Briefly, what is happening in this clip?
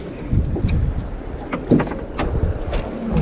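Choppy sea water slapping against the hull of a small fishing boat, with wind on the microphone and scattered knocks and clicks.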